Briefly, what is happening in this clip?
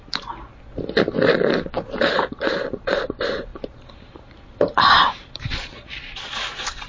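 A person drinking and chewing a pink crushed-ice drink from a plastic cup.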